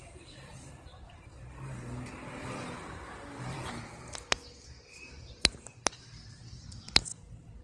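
Low rumbling background noise with four short, sharp clicks in the second half, like small hard objects knocking.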